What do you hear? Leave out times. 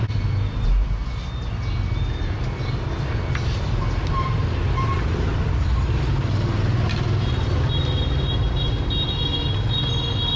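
Steady road-traffic rumble.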